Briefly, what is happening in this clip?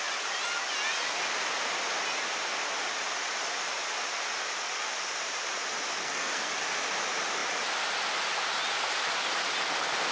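Steady rushing of small sea waves breaking and washing up a sandy shore, swelling a little now and then.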